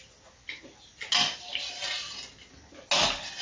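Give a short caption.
Metal chopsticks clinking and scraping against a stainless steel bowl and tray in irregular clatters.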